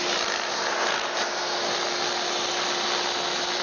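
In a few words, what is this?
vacuum cleaner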